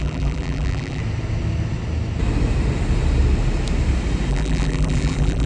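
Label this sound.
construction machinery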